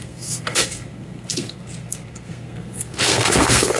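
Handling of a fabric carry bag and the fabric light tent: a few faint clicks and rustles, then louder rustling of the fabric starting about three seconds in.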